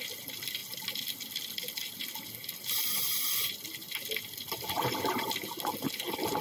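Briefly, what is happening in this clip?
Scuba diver breathing through a regulator underwater.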